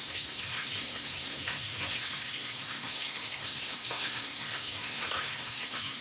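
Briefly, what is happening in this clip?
A steady hiss throughout, with a few faint clinks of a steel ladle against the pot and plate as fish curry is served.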